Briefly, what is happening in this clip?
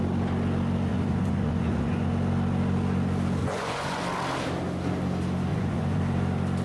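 Mobile wood chipper's engine running steadily under load.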